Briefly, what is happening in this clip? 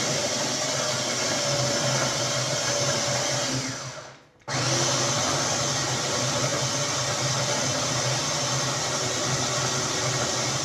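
Electric mini food chopper chopping onion, tomato and green pepper into a fine mash.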